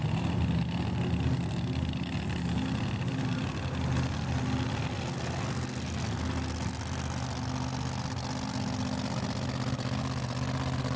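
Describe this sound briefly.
Drag racing cars, a funny car and an altered, running loud and steady at the starting line.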